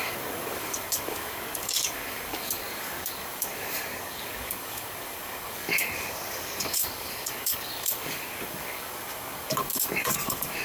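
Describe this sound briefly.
Light metallic clicks and clinks as bolts are threaded by hand into the hub of a chrome chain steering wheel, its steel parts knocking together.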